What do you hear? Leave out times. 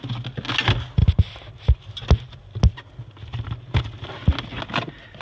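Samsung refrigerator running with a steady low hum and a thin high whine, with irregular sharp clicks and knocks scattered throughout.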